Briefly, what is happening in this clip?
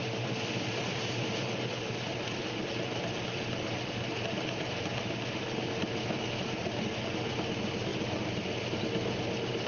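1968 Kenmore 900 Series top-loading washer spinning: its motor and drive running with a steady hum as the basket turns at speed.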